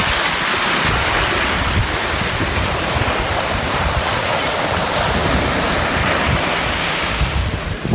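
Ocean surf breaking and washing up the sand in a steady hiss, with gusts of wind buffeting the microphone in irregular low rumbles.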